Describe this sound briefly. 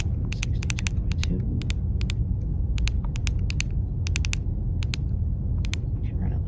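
Keypad buttons of a Baofeng UV-5R handheld radio pressed in quick runs of clicks, entering frequencies and menu settings by hand, over a steady low hum.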